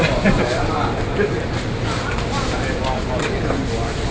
Ln., Sec., Jinshan S. Rd., Zhongzheng Dist., Taipei City - Traditional markets
Taipei City, Taiwan, 3 November 2012, ~08:00